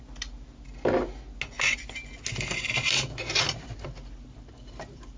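A few light clinks and knocks of small metal parts being handled, separate taps spread over several seconds, with a short scrape just before the loudest click about three seconds in.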